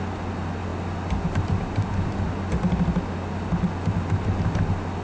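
Computer keyboard keys being typed in short clusters of clicks with pauses between, over a steady low hum.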